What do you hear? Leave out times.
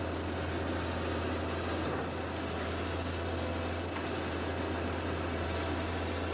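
Case hydraulic excavator's diesel engine running steadily while it works on the demolition, a continuous low drone with no distinct crashes.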